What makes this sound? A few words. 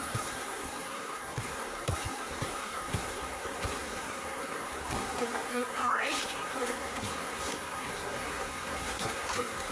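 honeybees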